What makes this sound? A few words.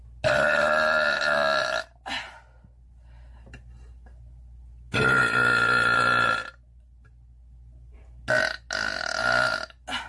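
burp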